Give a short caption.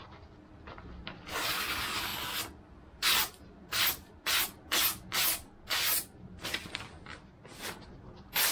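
Freshly sharpened KAI kitchen knife slicing through a hand-held sheet of paper: a run of many short, hissing cuts.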